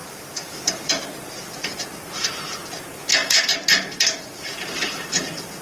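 A bundle of wires being pulled through plastic clips and cable ties on a metal frame: scattered clicks and rustles, with a quick run of sharper clicks about three and a half seconds in.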